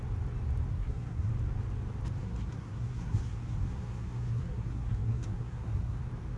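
Propane burner running steadily under a cast iron disco wok, a low roar, with faint scattered ticks from the hot pan now and then.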